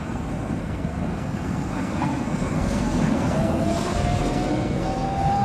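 Electric trolleybuses moving through a street intersection: a steady rumble of traffic and tyres. From about halfway, a thin whine slowly rises in pitch as a trolleybus gathers speed.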